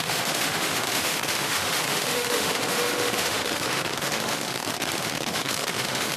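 Harley-Davidson V-twin motorcycle cruising at road speed: a steady engine drone under a constant rush of wind on the microphone.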